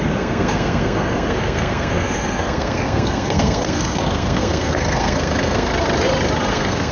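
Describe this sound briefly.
City street noise.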